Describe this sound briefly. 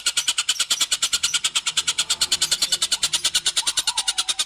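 Oriental dollarbird giving its long, harsh chattering call.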